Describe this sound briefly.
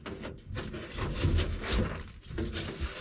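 Bristle brush scrubbing dust off the sheet metal and parts of a Lennox gas furnace, in quick, irregular scratching strokes with small clinks and knocks.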